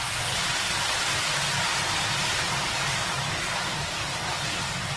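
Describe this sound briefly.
Hot butter-and-flour mixture in a pan sizzling as date syrup is poured in and stirred with a wooden spoon.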